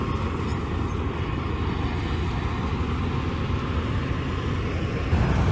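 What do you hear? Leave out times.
Bulldozer's diesel engine running with a steady low drone.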